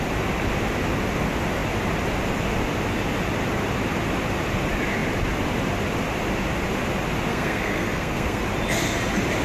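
Steady, even hiss of background room noise with no voices, and a single faint tick about five seconds in.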